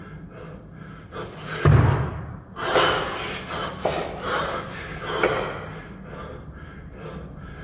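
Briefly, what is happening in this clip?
Two 24 kg kettlebells worked through a long cycle.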